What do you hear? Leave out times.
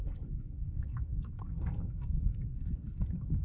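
Low, uneven rumble of wind and water around a fishing boat on open water, with scattered light clicks and ticks.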